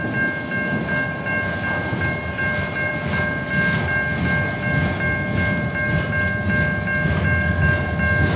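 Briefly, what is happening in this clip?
Freight train of tank cars rolling steadily past: a low rumble of wheels on rail with repeated clicks as the wheels cross rail joints. A level-crossing warning bell rings steadily over it.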